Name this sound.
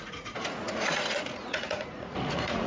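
coins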